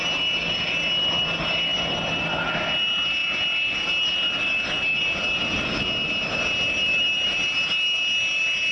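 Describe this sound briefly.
Fouga Magister jet trainer's twin Turbomeca Marboré turbojets running at taxi power: a steady high-pitched whine over a constant rushing noise.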